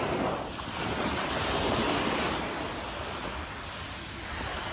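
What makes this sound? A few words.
waves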